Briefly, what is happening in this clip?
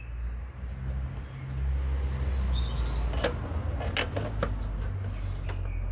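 A few sharp metallic clicks and clinks from hand work on an engine's timing chain and cam gears, over a low steady background rumble.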